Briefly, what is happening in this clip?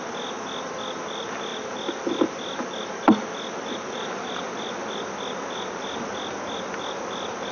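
Honeybees buzzing over an open hive.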